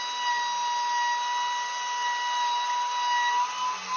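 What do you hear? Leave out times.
Electric power tool motor running with a steady high whine, its pitch dipping slightly now and then.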